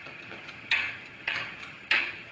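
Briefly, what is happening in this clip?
Small plastic flan moulds being taken one by one off a stack and set down on a table.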